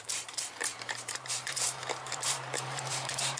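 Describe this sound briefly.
Trigger spray bottle squirting degreaser onto the engine bay.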